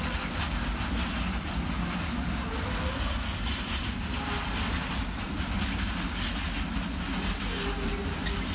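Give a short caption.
Container freight train passing: the wheels of the loaded flat wagons give a steady, unbroken rolling noise on the rails.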